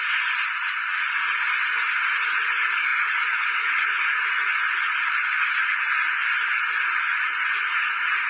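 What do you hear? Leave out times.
Audience applauding steadily, sounding thin and tinny.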